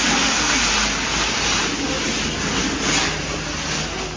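Metal shopping trolley being pushed along, its wheels and wire basket rattling in a steady rumble that slowly fades.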